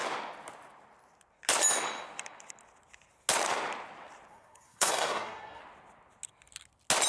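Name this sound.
pistol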